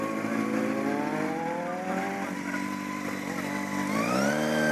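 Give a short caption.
Motorcycle engine revving.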